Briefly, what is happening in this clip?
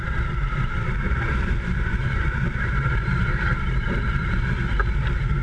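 Airflow rushing over a hang-glider-mounted camera's microphone as the glider skims low over grass, a steady low rumble with a few steady whistling tones.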